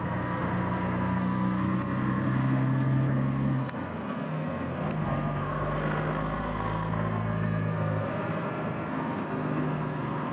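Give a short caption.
Kenworth semi trucks' diesel engines running.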